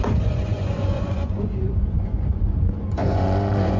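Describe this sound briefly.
Nespresso capsule coffee machine: a few sharp clicks as the pod is put in and the head closed.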